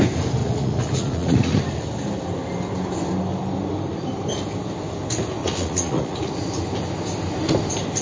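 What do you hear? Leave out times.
Inside a 2008 Mercedes-Benz O530G Citaro articulated bus.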